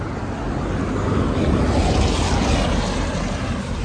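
A motor vehicle passing by on the road, its engine and tyre noise swelling to a peak about halfway through and then fading.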